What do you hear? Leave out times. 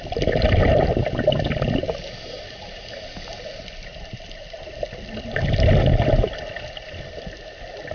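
Scuba diver breathing through a regulator underwater.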